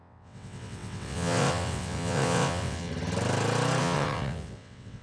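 Off-road side-by-side engine idling with an even putter, revved up twice from about half a second in, then dropping back to idle near the end.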